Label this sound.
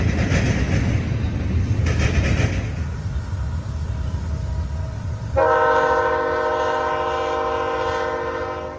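train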